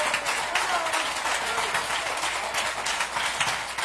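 Congregation applauding in a dense patter of clapping, with a few voices calling out among it.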